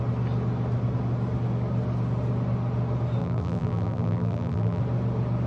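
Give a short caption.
A steady low machine hum, like a running fan or motor.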